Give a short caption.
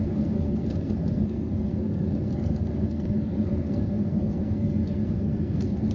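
Airbus A320-family jet airliner's engines at takeoff thrust, heard from inside the cabin: a loud, steady rumble through the takeoff roll and liftoff.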